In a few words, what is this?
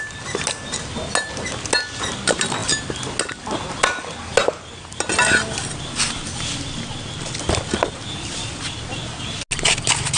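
spoon scraping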